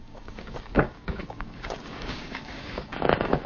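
A few scattered soft knocks with light rustling, the loudest about half a second in, as a large picture book's page is handled and turned near the end.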